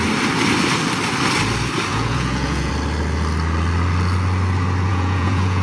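Dump truck's diesel engine running steadily with a low hum while its bed is raised to tip out a load of soil, with a rushing noise over it.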